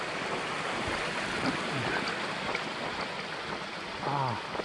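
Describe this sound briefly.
Footsteps crunching in snow at a walking pace.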